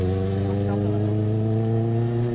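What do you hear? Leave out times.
A road vehicle's engine accelerating close by.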